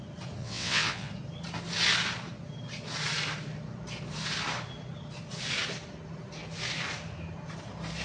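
Rhythmic rubbing swishes on the microphone, about one a second, like cloth brushing against a covered phone, over a low steady hum.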